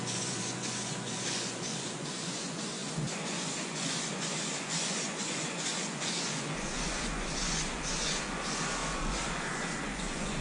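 Aerosol spray paint can hissing in a string of short bursts as a light coat is sprayed on.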